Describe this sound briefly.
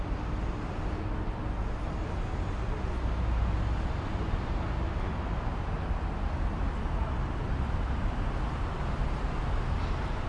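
Steady low rumble of outdoor waterfront noise, heaviest in the bass, slowly growing louder.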